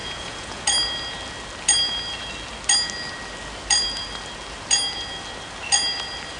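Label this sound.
crossing bell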